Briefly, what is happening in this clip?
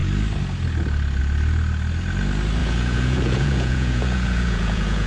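Off-road 4x4 engine working over a rough track.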